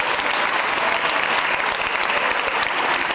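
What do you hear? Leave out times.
Audience and cast applauding: many hands clapping together in a steady, sustained round of applause.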